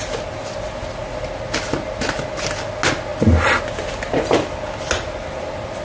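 Tarot cards being shuffled by hand: faint, irregular soft riffles and taps, over a low steady hum.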